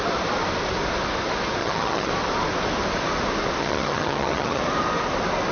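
Steady rush of ocean surf, with faint voices of people on the beach over it.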